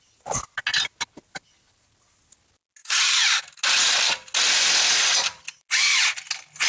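A few light metallic clanks as the caliper bracket is set in place, then a cordless impact wrench run in five short bursts, driving in the caliper bracket bolts.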